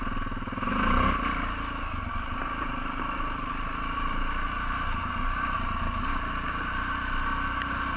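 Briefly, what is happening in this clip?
Single-cylinder four-stroke trail bike engine running as the bike is ridden, its note rising and falling with the throttle.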